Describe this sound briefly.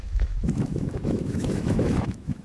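Wind rumbling on a helmet camera's microphone, with crunching and scraping of snow and clicks of ski poles as the climber scrambles on the slope.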